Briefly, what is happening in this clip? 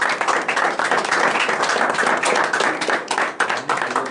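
A small audience applauding.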